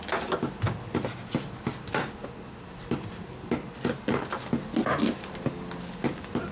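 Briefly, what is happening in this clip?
Scattered clicks and light knocks of metal tools and engine parts being handled on a workbench.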